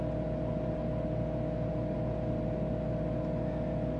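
Steady machine drone of a Tektronix 4054A computer running: a low hum and fan noise with a constant mid-pitched tone over it, unchanging throughout.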